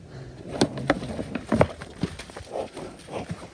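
Two yaks fighting head to head, with a run of sharp knocks and clacks from about a second in, the loudest close together near the two-second mark.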